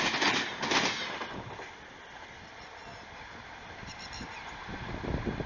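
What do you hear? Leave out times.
Passenger train coaches passing at speed close by, wheels clattering rhythmically over the rail joints.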